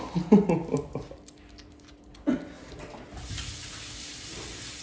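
A brief voice murmurs near the start. A little after three seconds in, a tap starts running into a sink as a steady hiss and keeps going.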